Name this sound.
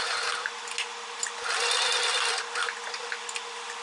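sewing machine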